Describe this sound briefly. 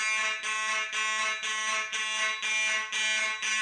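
Faraday 6120 electromechanical fire alarm horn sounding in march-time code.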